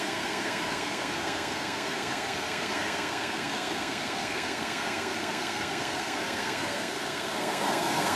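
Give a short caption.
Water rushing and splashing as a rocky stream cascades between boulders.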